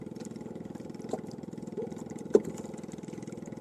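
A small engine running steadily at a low idle-like speed, with a few light knocks; the loudest is a sharp knock about two seconds in.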